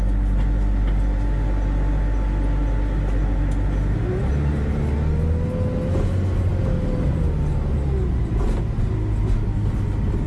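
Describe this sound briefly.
Bus engine running steadily with a low drone.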